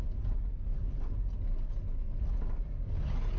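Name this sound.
excavator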